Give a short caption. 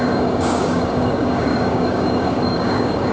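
Diesel generator sets of an Indian Railways end-on-generation (EOG) power car running at a steady drone, with a constant low hum and a faint high whine above it.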